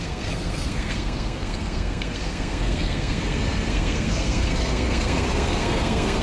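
Strong sandstorm wind rushing over and buffeting the microphone: a steady, deep, noisy rush that grows slightly louder.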